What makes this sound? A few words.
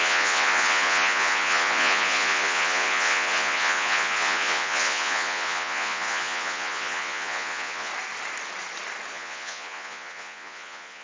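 audience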